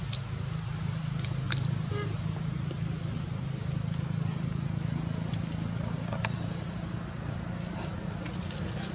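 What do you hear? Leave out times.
Steady high-pitched insect drone over a low, steady hum, with a few faint clicks.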